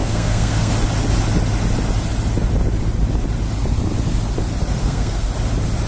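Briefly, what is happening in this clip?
Strong wind buffeting the microphone with a steady low rumble, over choppy sea waves washing and splashing against shoreline rocks.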